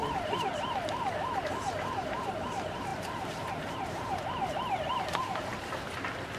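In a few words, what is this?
siren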